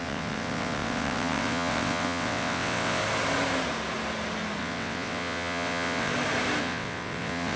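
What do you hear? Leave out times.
Diesel engine of a wheeled forestry skidder working through deep mud, its revs rising and falling repeatedly as it manoeuvres.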